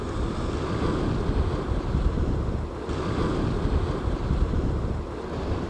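Sea waves washing and breaking over rocks, with wind buffeting the microphone in a steady low rumble.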